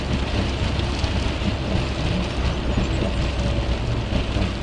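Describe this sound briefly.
Rain pattering on a car's windscreen and roof, heard from inside the moving car over steady low road and tyre noise on the wet motorway.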